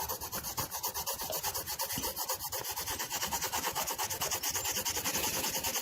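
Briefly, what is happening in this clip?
Quick back-and-forth rubbing of a pencil or pastel on drawing paper, shading a coloured area.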